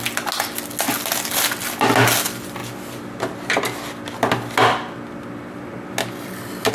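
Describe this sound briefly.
Hands handling a sealed cardboard trading-card box and starting to cut it open with scissors.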